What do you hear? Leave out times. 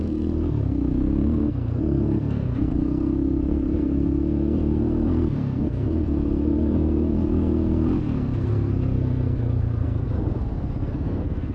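Yamaha Raptor 700R ATV's single-cylinder four-stroke engine heard from on board as it is ridden, revving up and down with its pitch rising and falling repeatedly.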